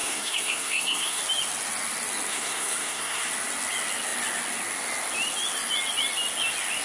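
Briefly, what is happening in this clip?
Steady high-pitched meadow insect sound, like crickets or grasshoppers stridulating.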